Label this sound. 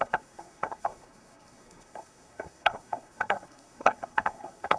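clicking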